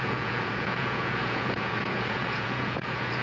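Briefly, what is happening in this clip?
Steady road noise heard inside a moving car's cabin at highway speed: a constant drone of tyres and engine with a low hum underneath.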